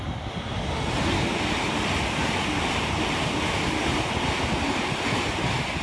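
E7/W7-series Hokuriku Shinkansen train passing at speed on the viaduct below: a loud, steady rush of air and wheels on rail. It builds about a second in and cuts off suddenly near the end.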